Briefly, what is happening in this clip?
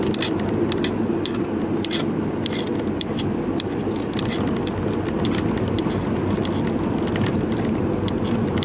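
Steady road and engine noise inside a moving car, with frequent irregular clicks and rattles from the camera's hanging strap knocking against the camera.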